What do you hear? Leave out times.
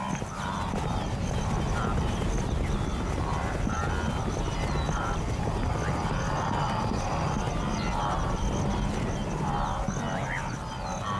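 A herd of antelope on the move, with many hoofbeats drumming over the ground and grunting calls scattered through. A steady, pulsing high tone runs behind.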